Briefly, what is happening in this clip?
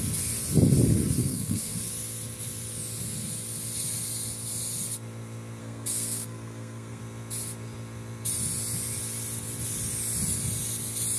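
Pneumatic spray gun hissing as it sprays sanding sealer onto plywood.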